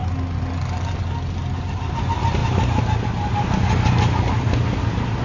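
Go-kart engine running at a steady speed: a continuous low drone with a fainter whine above it that rises and falls slightly.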